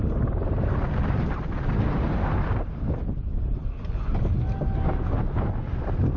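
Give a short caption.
Wind buffeting an action camera's microphone on a downhill mountain bike at speed, over the steady noise of tyres on loose dirt and rock, with many small knocks and rattles from the bike.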